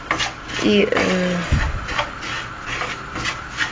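A spoon stirring and scraping semolina that is toasting in margarine in a non-stick frying pan, in uneven strokes. This is the stage where the semolina is browned to golden before the sugar syrup goes in.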